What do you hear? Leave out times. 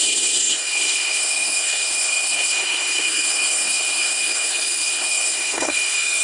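Handheld rotary tool running at high speed with a steady high whine, its spinning bit grinding the steel of a pair of needle-nose pliers.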